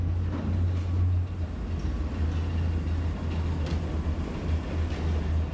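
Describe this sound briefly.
Underground mining machinery running steadily: a loud low drone with rattling and clattering over it.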